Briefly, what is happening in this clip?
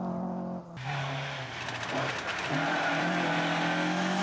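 Rally cars at full throttle on a gravel special stage, heard in several short cuts. The engines rev up and drop back again and again through gear changes.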